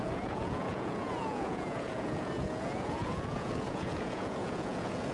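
Police siren wailing in a slow rise and fall, about one cycle every two and a half seconds, over steady loud engine and wind noise from a motorcycle riding at speed; the siren fades out about three and a half seconds in.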